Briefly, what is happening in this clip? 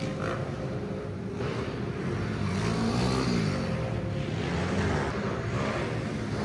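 Small four-stroke pit bike engines revving as riders go around the track, the engine note climbing and dropping several times as the throttle is opened and closed.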